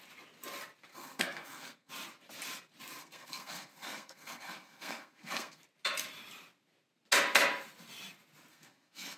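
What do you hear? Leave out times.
Flat hand scrapers scraping thick wet mud off a rug in quick, irregular strokes.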